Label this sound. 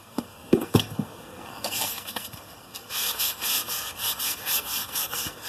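wood rubbing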